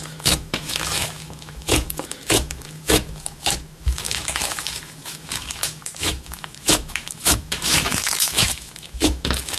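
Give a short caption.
Sticky clear slime mixed with glitter, makeup and small foam beads being kneaded and squeezed by hand: a dense run of wet crackles and small pops as it is folded and pressed.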